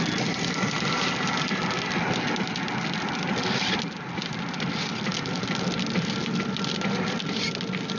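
Rain hitting the car's windscreen and roof as dense crackling ticks, over a steady hum of road and engine noise inside the cabin.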